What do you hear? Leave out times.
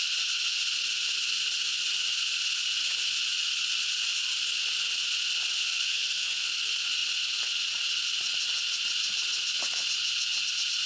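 Steady, high-pitched chorus of insects.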